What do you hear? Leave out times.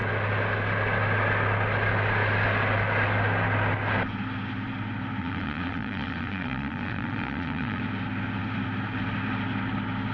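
Massey Ferguson 500 combine harvester running with a steady low drone.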